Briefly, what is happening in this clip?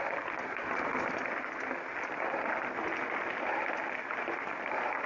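Mountain bike rolling over a rough, stony trail: a continuous crunch of tyres on gravel with many sharp clicks and rattles from the bike.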